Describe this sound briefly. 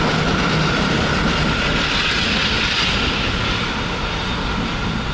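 Outdoor vehicle noise: a steady motor hum with several engine tones that shift in pitch.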